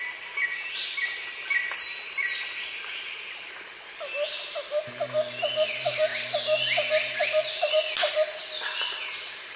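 Birds calling over a steady high insect drone: many short descending whistles and chirps, with one bird repeating a note about four times a second midway. A single sharp click about eight seconds in.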